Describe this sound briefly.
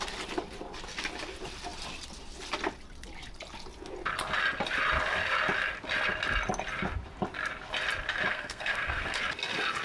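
Kitchen work with pots and water.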